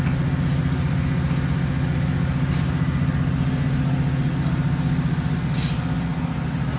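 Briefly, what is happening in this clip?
Metra commuter train standing at the platform with its diesel locomotive idling: a steady low hum that holds throughout, with a few faint knocks on top.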